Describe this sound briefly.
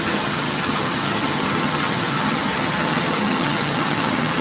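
Steady hiss and rush of spiny lobster halves sizzling on a hot flat-top griddle, mixed with a kitchen extractor hood running. The sound is even throughout.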